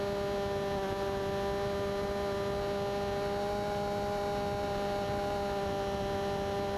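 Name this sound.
RC plane motor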